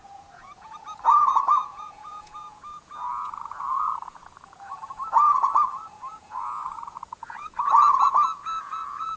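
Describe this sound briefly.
Zebra dove (perkutut) singing in a cage.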